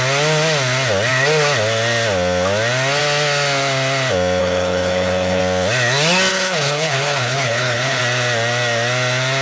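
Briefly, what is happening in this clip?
Gas chainsaw cutting into a standing tree trunk, its engine pitch wavering as the chain bogs and recovers in the wood.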